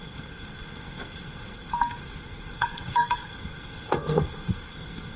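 A metal spoon clinks against a stainless steel cup several times, with short ringing tones, then a sharp knock a little after three and a half seconds in as the cup is set down on the wooden shelf.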